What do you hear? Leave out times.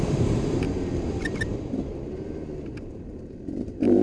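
Motocross bike's engine revving hard and backing off again and again as it is ridden round a dirt track, heard from the rider's helmet. Several rising pulls.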